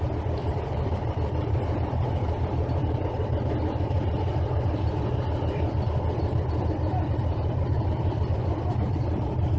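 Tank engine idling: a loud, steady low drone that holds unchanged throughout.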